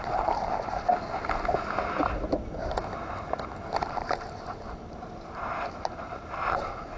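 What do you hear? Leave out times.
Scattered light clicks and knocks from a baitcasting rod and reel being handled in a small boat.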